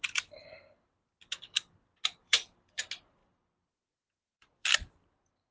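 Sharp metallic clicks and clacks of a Glock pistol being cleared and handled for disassembly, in small quick groups, ending about five seconds in with a single heavier knock.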